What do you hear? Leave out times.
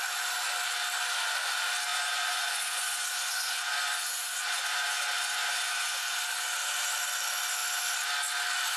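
Vertical band saw cutting aluminum plate: a steady rasp of the blade through the metal over a constant whine.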